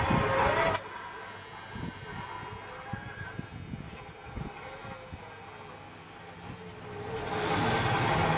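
Coil tattoo machine running steadily under a loud, even high-pitched hiss. The hiss cuts out suddenly about seven seconds in and builds back over the next second.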